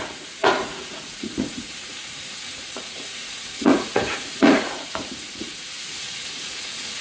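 Two wooden spatulas stirring and tossing vegetables and pork in a large nonstick pan: several sharp knocks and scrapes of wood on the pan, the loudest a little past halfway, over a steady sizzle of frying.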